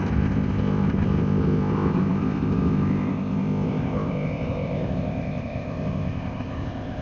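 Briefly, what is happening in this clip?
Three-cylinder diesel engine of an STS T204 compact tractor running steadily while pulling a plough through soil.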